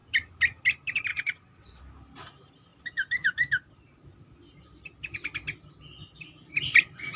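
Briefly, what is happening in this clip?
A caged cingcoang babbler singing in bursts of quick chirps and short falling whistled note runs, with a few pauses.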